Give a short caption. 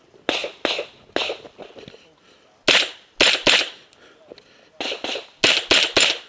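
Rifle shots from an AR-style carbine, fired in quick groups of two to four, about twenty in all, with short pauses between groups as the shooter moves from target to target.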